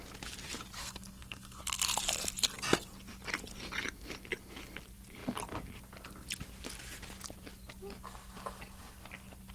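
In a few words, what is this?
chewing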